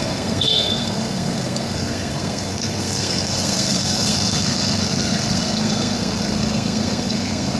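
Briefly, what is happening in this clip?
Spiced vegetable mixture deep-frying in hot oil in a kadai: a steady sizzle and bubbling that swells a few times.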